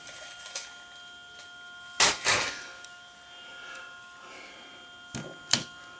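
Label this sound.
plastic packaging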